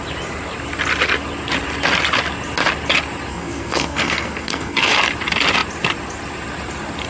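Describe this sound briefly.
Hands in thin plastic gloves pressing pieces of broken glass and small stones into wet mortar on a concrete pot: scattered clicks and short crinkly rustles over a steady background hiss.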